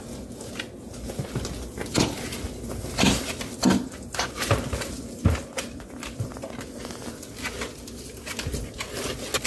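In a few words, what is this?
puppies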